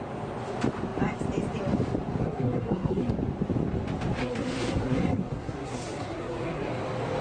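Enclosed Ferris wheel gondola rumbling and rattling as it moves down the wheel, with irregular knocks and clatter.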